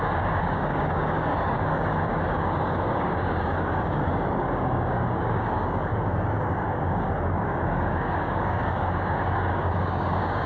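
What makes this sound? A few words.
diesel locomotive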